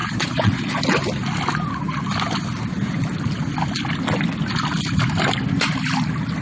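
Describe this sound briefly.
Shallow muddy water sloshing and splashing as hands scoop and churn it, with many small irregular splashes.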